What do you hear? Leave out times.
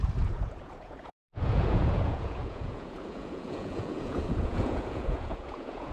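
Waves washing on the shore, with wind buffeting the microphone as a low rumble.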